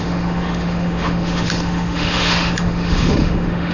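Boat motor idling with a steady low hum, over wind and water noise. Two short clicks come about two and three seconds in.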